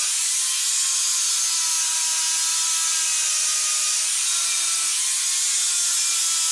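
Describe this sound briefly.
Angle grinder running continuously as its abrasive disc grinds a steel butcher-knife blade: a steady whine over a loud grinding hiss.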